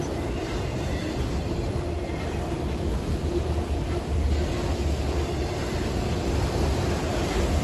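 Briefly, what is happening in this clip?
Freight train of autorack cars rolling through a grade crossing: a continuous loud rumble of steel wheels on rail.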